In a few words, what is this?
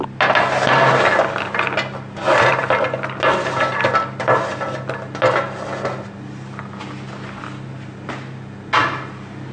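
kitchenware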